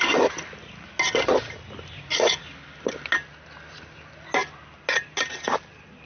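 A metal utensil clinking and scraping against a cooking pot in about a dozen irregular knocks, some in short clusters.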